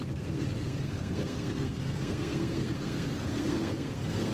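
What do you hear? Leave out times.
Loud, steady engine drone with rushing wind noise, from craft running at high speed.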